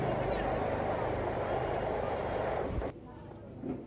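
Loud babble of many people talking at once in a crowded room. It drops off suddenly about three seconds in, leaving quieter voices.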